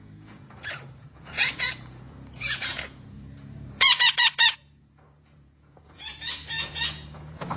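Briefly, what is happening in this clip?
Red-breasted parakeet calling.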